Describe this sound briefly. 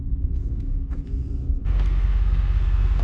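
Pickup truck driving on a paved road, heard from the cab: a steady engine and road hum.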